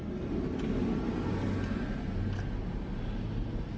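Steady rumble of a car running, heard from inside the cabin, with a faint steady hum underneath.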